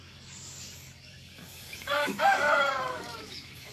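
A rooster crowing once, a single long call of about a second and a half that starts about two seconds in and tails off.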